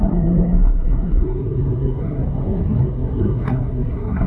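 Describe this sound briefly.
Chevy SS's LS3 V8 engine heard from inside the cabin while driving, pulling steadily.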